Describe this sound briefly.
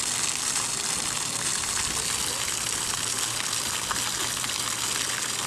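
Arcing water jets of a splash-pad fountain spraying and splashing down onto wet concrete: a steady hiss of falling water.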